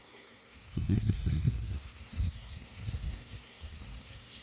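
A steady, high-pitched insect call, with low rumbling on the microphone for a couple of seconds starting about a second in.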